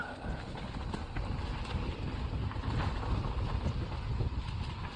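Wind buffeting the microphone over the rumble of a Canyon Neuron full-suspension mountain bike rolling fast downhill on a rough trail, with scattered small knocks and rattles from the bike.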